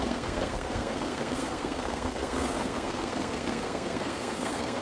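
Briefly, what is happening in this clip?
Steady rain falling on a tarp overhead and the surrounding ground, an even hiss that holds at the same level throughout.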